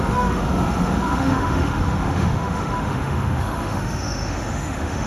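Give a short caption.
Melbourne B2-class articulated tram rolling past close by and pulling away along the track.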